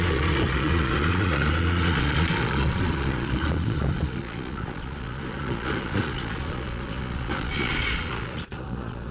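A self-propelled KUJR track-inspection railcar moving away along the track. Its engine hum and rail rumble are loud at first, then fade about four to five seconds in as it draws off.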